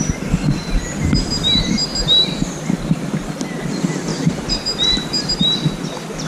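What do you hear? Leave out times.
Songbird chirping with short, repeated high notes over the steady rush of a shallow river, with a few sharp clicks as the baitcasting reel is handled.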